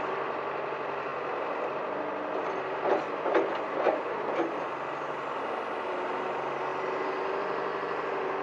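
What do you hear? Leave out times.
John Deere 410 backhoe's diesel engine running steadily just over idle while the backhoe digs.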